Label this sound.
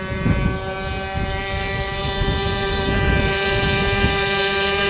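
model engine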